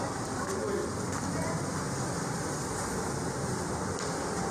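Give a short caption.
Busy indoor public-space ambience: a steady wash of noise with background voices and a couple of faint clicks.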